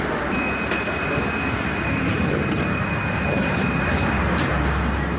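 Cabin noise inside a NefAZ 5299 city bus: a steady low engine rumble with scattered clicks and rattles. A thin, steady high tone sounds for about four seconds, starting about half a second in.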